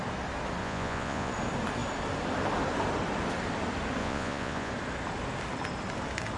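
Steady traffic noise, a little louder around the middle of the stretch.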